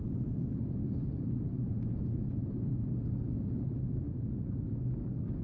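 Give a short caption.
Steady rumble of a jet airliner's cabin in flight, engine and airflow noise with a constant low hum.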